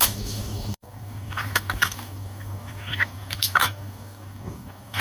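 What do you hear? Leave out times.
Scattered light clicks, taps and brief scrapes from a clear plastic candy mould being handled as chocolate mushroom sweets are prised out of it and dropped into a ceramic bowl, over a steady low hum.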